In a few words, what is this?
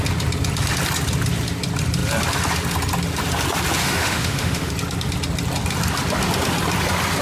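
jet ski lift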